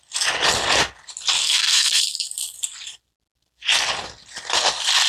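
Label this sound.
foam block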